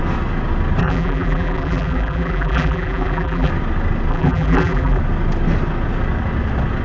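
Semi-truck running at a slow roll, heard from inside the cab as a steady low rumble, with a few short knocks every couple of seconds.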